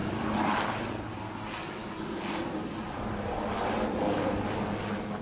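Eurocopter AS532UL Cougar twin-turbine helicopter in flight: a steady low hum from turbines and rotor, with the rotor noise swelling and fading several times.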